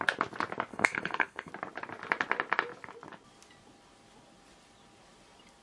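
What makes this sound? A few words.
tongs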